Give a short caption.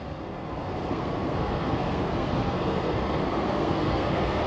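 Passenger carriages of a train hauled by steam locomotive 3830 rolling past, with a rapid clickety-clack of wheels over rail joints that slowly fades as the train draws away.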